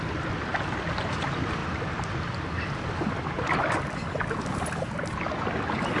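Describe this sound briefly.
Sound-designed water ambience, like waves washing against a shore.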